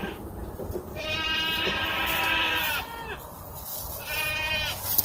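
Newborn Savanna goat kid bleating three times, a short call, then a long one, then another short call.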